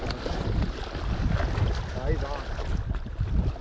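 Wind buffeting the microphone, a rough low rumble, over water lapping and splashing at the rocky shoreline. A short spoken sound comes in about the middle.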